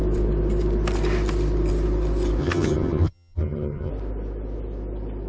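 Steady low machine hum with a held tone. It drops out for a moment about three seconds in, then carries on a little quieter.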